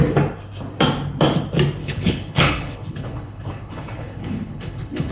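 Aluminium extension tube of an electric long-reach hedge trimmer being handled and pushed into its shaft coupling. Several light knocks and clicks of metal and plastic parts come in the first three seconds, then it goes quieter.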